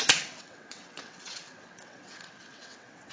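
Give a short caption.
A plastic spatula clicking softly as it mixes seasoned rice in a bowl.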